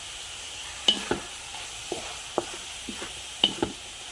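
A spatula scraping and knocking against a wok-style pan while stir-frying vegetables, over a steady sizzle. About seven knocks and scrapes, the loudest about a second in and again past three and a half seconds.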